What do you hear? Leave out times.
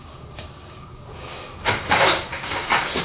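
A faint steady hum.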